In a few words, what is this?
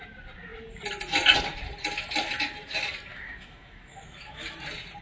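wire cage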